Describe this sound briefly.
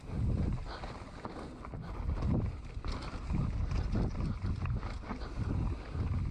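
Mountain bike running fast down a dirt enduro trail: wind buffets the microphone over the tyre noise, with frequent knocks and rattles from the bike over bumps.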